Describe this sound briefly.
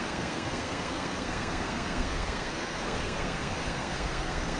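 Steady rushing of a waterfall and the white water churning below it.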